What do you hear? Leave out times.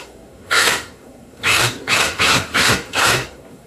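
Cordless drill driving a screw into a wooden board in short trigger bursts.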